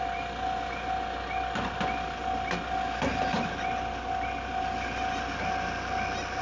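Japanese level-crossing warning bell ringing in a steady repeating ding, a little under two rings a second. Several sharp knocks come between one and a half and three and a half seconds in, as the van pushes up the lowered barrier arm.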